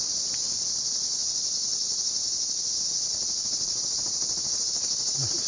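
Dense, steady, high-pitched insect chorus, a continuous shrill buzz from insects in the orchard trees.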